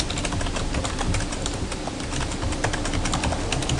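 Typing on a computer keyboard: a quick, uneven run of keystrokes as a short phrase is typed out.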